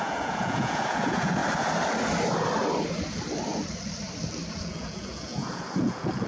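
Airbus A400M's four turboprop engines running, a steady noisy roar that thins out for a few seconds about halfway through and swells again near the end.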